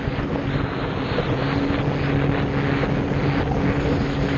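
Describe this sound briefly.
Jet ski engine running steadily at speed, a continuous drone, with wind buffeting the microphone.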